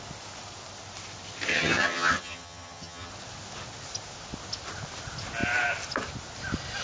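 A sheep bleating twice in the background, once about one and a half seconds in and again around five and a half seconds in, with a single sharp knife click on the plastic cutting board just after the second bleat.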